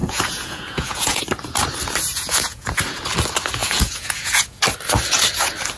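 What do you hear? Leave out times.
Paper sticker sheets being handled and rummaged through: rustling and crinkling paper with many small clicks and taps.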